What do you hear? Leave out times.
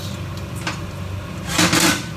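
Metal pots and pans clinking and clanking on a gas stovetop, in scattered knocks.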